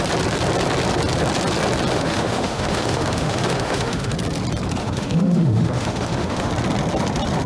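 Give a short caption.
Hail mixed with rain pelting a car's windshield and body, heard from inside the car: a dense, steady patter of small hard impacts. A few short low-pitched sounds stand out above it, several early on and a couple more later.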